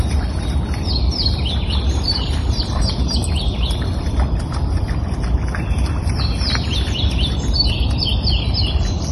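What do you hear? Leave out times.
Several songbirds chirping and singing in quick, overlapping phrases over a steady low rumble.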